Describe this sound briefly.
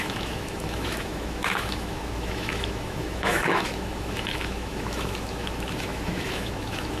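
Plastic spoon stirring buttered macaroni and cheese cubes in an aluminium foil pan: a few separate wet squishes and scrapes.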